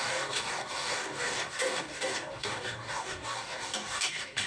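Wire whisk stirring a flour mixture in a square ceramic-coated pan, with quick, irregular scraping and clicking of the wires against the pan.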